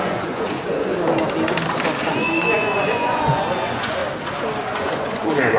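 Low background chatter of several people talking at once, with scattered light clicks. A thin, slightly falling tone lasts about two seconds near the middle.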